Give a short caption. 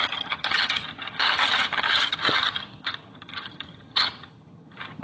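Small hard plastic Lego pieces clicking and clattering as they are handled and rummaged on a carpet.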